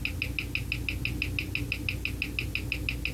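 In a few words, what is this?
watch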